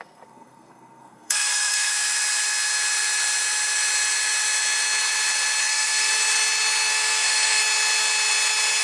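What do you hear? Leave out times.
A few light clicks.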